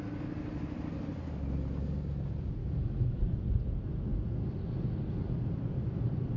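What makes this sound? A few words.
car engine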